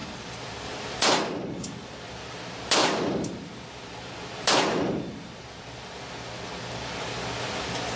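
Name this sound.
pistol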